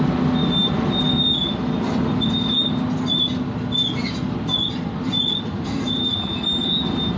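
Volvo EC210B excavator with a hydraulic hammer, its diesel engine running steadily under a high metallic squeal that keeps breaking off and starting again. Scattered sharp clicks and knocks come through.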